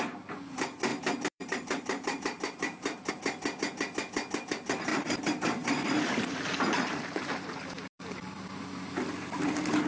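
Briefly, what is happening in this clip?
CMB CM 550 TP hydraulic breaker on a CAT 345 excavator hammering in a rapid, even stream of blows. The excavator's engine runs steadily underneath.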